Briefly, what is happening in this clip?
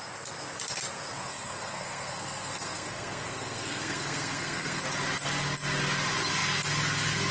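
Scattered metallic clicks and clinks of a wrench and a steel crank puller being worked into a bicycle crank arm.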